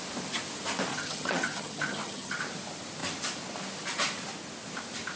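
Dog gnawing on a whole raw carrot: faint, scattered crunches and clicks.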